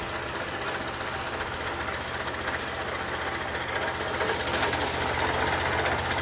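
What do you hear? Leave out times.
Honda GX390 single-cylinder engine on a gas pressure washer running steadily just after a cold pull-start with the choke on, while the spray gun discharges water.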